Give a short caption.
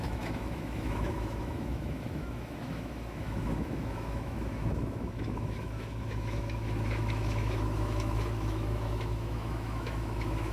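Diesel engines of a JCB 3DX backhoe loader and a farm tractor running close by: a loud, steady low engine drone throughout, with scattered small clanks.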